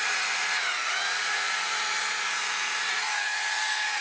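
Dolmar cordless battery chainsaw in turbo mode, its electric motor and chain running at high speed with a steady high whine. The speed dips briefly and recovers about a second in.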